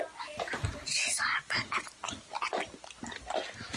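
Soft whispering close to the microphone, with quick, irregular clicks and taps as a small cardboard box and other small items are handled.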